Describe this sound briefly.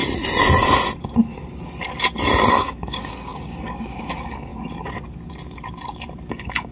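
Eating cup instant noodles close to the microphone.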